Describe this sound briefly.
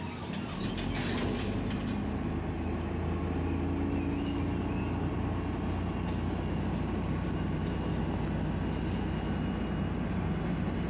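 Diesel engine of a MAZ-105 articulated city bus heard from inside the cabin.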